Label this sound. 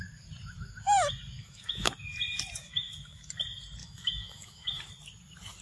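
monkey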